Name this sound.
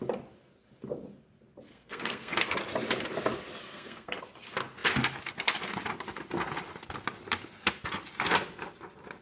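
paper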